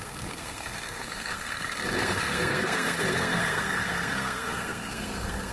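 Small outboard motor running as the boat moves along the river, swelling louder and higher about two seconds in for a second or so, then settling back to a steady drone.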